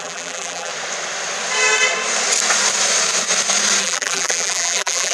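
Lamborghini Aventador's V12 engine as the car drives past in street traffic, getting louder about one and a half seconds in as it comes close, with a brief steady tonal note at that moment. The sound cuts off suddenly near the end.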